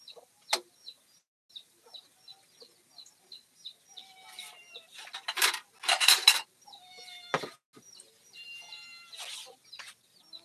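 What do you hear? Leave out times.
Chickens.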